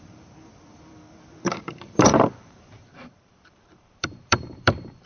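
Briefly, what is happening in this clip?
Scattered metal clinks and knocks as the rusty parts of an old mechanical floor jack are worked loose with pliers and handled.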